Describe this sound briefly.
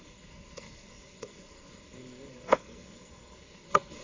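Knife cutting a cucumber on a cutting board.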